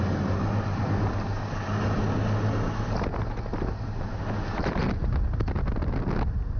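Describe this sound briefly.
Ski-Doo Skandic 900 ACE snowmobile's three-cylinder four-stroke engine running while riding, with wind rushing over the microphone.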